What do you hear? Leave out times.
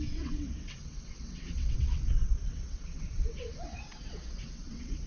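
Woodland ambience.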